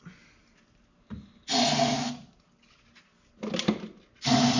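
Aerosol can sprayed into the open intake of the Datsun B210's engine in two short hissing bursts, one about two seconds in and one near the end: priming the engine before its first start attempt.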